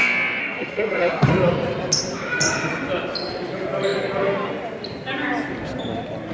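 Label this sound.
buzzer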